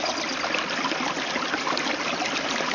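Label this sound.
water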